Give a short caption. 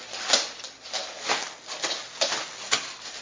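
A dog biting and trampling plastic air-pillow packing: a busy run of plastic crinkling and crackling, with a number of louder sharp snaps.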